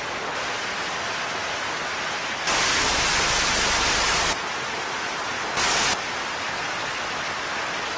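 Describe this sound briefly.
A long string of firecrackers going off in a dense, rapid crackle that blurs into a continuous loud hiss.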